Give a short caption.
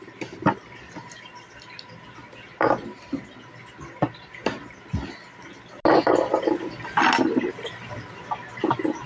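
Plastic Lego bricks clicking and clattering as they are picked up, pressed together and set down on a wooden table.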